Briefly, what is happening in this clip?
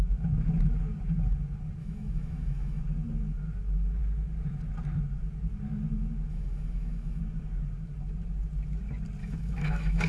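Jeep Wrangler TJ's engine running steadily at crawling speed, a low drone.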